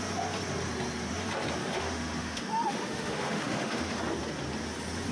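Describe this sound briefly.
Halla 130 wheel excavator's diesel engine running steadily, with scattered knocks and clatter of the bucket digging and dropping rubble and soil into a tractor trolley. Voices can be heard in the background.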